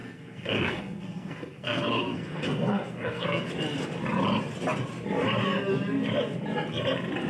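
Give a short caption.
A pen of piglets grunting, with many short overlapping calls one after another, some of them higher and bending in pitch.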